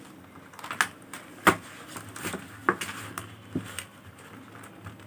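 Light, irregular clicking of faceted beads knocking against each other as a beaded bag is handled and the thread is worked through it. There are about a dozen scattered ticks, the loudest a little under two seconds in.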